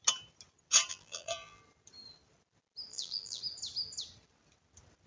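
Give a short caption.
Metal clinks from a black camping kettle as its lid is lifted off and set back on with a wooden stick.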